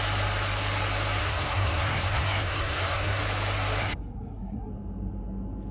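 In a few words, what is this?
frying food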